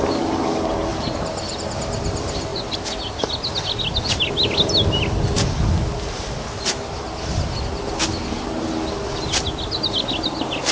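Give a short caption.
Small birds chirping in short trills over the steady hum of a distant motor.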